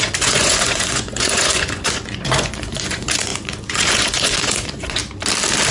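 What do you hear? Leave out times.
Clear plastic piping bag crinkling and rustling in the hands as it is filled and squeezed with buttercream icing.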